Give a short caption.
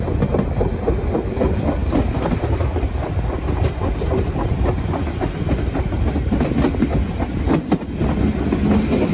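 Narrow-gauge passenger train running, heard from a carriage window: a steady rumble with wheels clattering over rail joints and points. It eases off as the train slows into a station.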